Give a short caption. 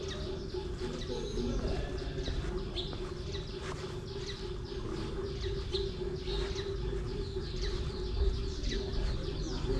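Small birds chirping, many short high calls repeating throughout, over a steady low hum.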